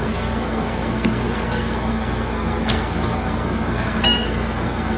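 A metal spoon clinks lightly a few times against a glass soup bowl, the clearest clinks about three and four seconds in, the last ringing briefly, over a steady low hum.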